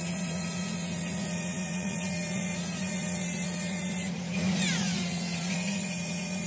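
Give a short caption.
Electric die grinder whining steadily as its abrasive wheel grinds a steel shaft turning in a lathe.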